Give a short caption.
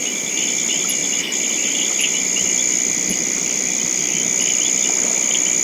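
Steady, high-pitched insect-like trilling throughout.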